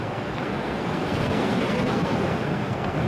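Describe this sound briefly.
Sea surf washing on a shore, rising and falling in slow swells.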